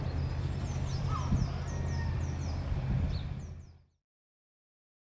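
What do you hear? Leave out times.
Small birds chirping and singing in quick short notes over a steady low hum.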